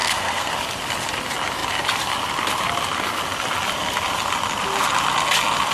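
Small plastic toy train's wheels rolling along a rough concrete ledge as it is pushed by hand: a steady gritty rolling noise with a few light clicks.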